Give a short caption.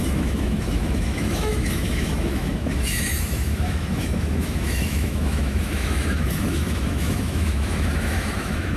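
Freight train tank cars and boxcars rolling past close by: a steady, loud rumble of steel wheels on rail, with irregular clicks as the wheels cross rail joints.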